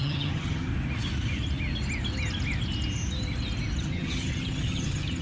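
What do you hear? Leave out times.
Several songbirds calling at once, an early-spring mix of repeated chirps and quick trills throughout, over a steady low hum.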